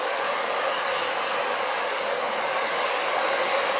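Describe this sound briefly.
Electric commuter train approaching along the track, its running noise growing steadily louder.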